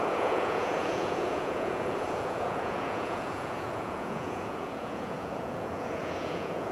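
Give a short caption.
Boeing 737-800's CFM56 turbofan engines running at low thrust as the jet taxis, a steady jet hum that swells and eases a few times.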